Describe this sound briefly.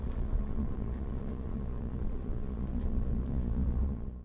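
Inside the cabin of a Honda Odyssey RB3 minivan on the move: a steady low rumble of engine and road noise with a faint steady hum.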